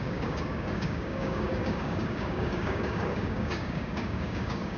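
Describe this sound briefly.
Double-stack intermodal freight train rolling past: a steady rumble of cars with wheels clicking over rail joints.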